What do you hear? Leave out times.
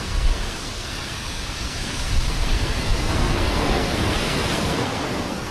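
Sea waves breaking on the shore in stormy weather.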